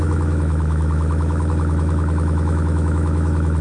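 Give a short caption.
2022 Dodge Durango SRT's 6.4-litre HEMI V8 cold-starting on its stock exhaust, heard at the tailpipes.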